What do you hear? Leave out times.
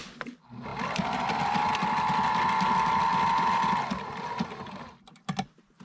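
Sailrite Ultrafeed walking-foot sewing machine stitching a Velcro strip onto canvas. It runs in two bursts.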